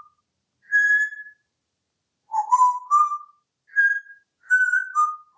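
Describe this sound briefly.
African grey parrot whistling a string of short clear phrases, each of two to four notes stepping up or down in pitch, with short pauses between the phrases.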